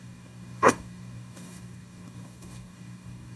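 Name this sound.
puppy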